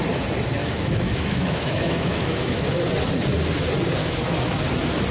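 Steady hubbub of a busy exhibition hall: many indistinct voices talking at once over an even rushing background noise.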